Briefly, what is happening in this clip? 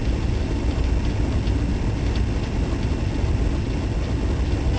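Diesel locomotive engines running with a loud, steady low rumble.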